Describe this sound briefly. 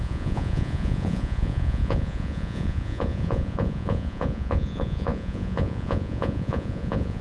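A cleaver chopping roast meat on a chopping block in rapid, regular strokes, over a steady low rumble.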